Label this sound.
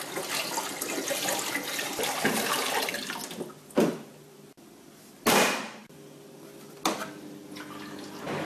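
water pouring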